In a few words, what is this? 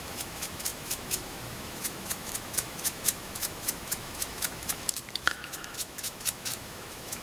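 paintbrush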